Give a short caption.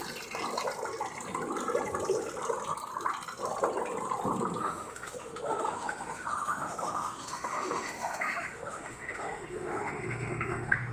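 Heavy rain falling on a concrete yard, with water splashing and dripping.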